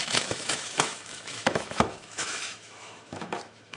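Clear plastic shrink-wrap crinkling and crackling as it is pulled off a sealed trading-card box, with scattered rustles and clicks. The crackling is dense for the first two and a half seconds, then thins to occasional clicks.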